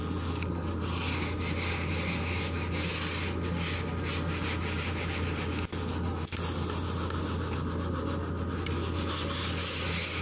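Gloved hands rubbing and smoothing aida cloth down onto a tray of shaving cream, a soft, repeated brushing and rubbing, over a steady low hum.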